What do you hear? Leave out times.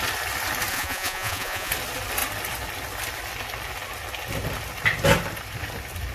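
An egg frying in hot oil in a nonstick pan, a steady crackling sizzle that slowly fades.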